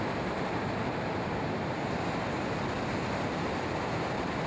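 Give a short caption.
Steady, unbroken rush of ocean surf, waves breaking.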